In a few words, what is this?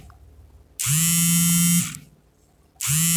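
vibration motor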